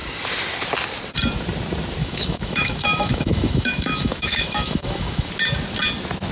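Metal tongs setting charcoal briquettes onto the lid of an enamelled cast-iron pot: a run of sharp, ringing clinks from about two seconds in.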